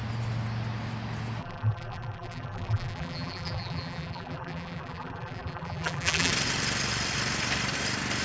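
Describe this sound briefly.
Small petrol engines of a rubber-tracked motorised wheelbarrow carrying a wood chipper, running steadily.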